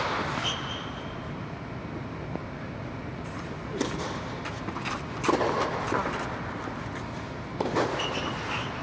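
Tennis rally on a clay court: sharp pops of racket strings hitting the ball and the ball bouncing, every second or two, some with a brief high ringing ping, over a steady background rumble.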